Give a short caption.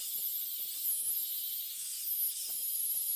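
Handheld angle grinder grinding the bottom of a steel snowmobile ski, metal on a spinning disc. It gives a steady, high-pitched hiss whose pitch wavers as the disc is pressed into the steel and eased off.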